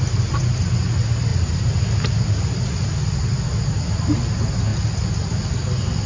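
Steady high-pitched drone of forest insects, with a constant low rumble underneath and a few faint clicks.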